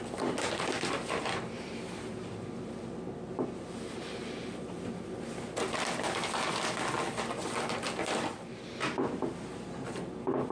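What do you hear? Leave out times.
Hands handling a plastic bag of defrosted ravioli and laying the pieces in glass baking dishes: scattered soft knocks and clicks among stretches of rustling.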